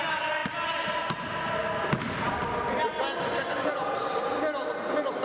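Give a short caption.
A basketball dribbled and bouncing on a hardwood gym floor, mixed with players' voices calling out, echoing in a large gym hall.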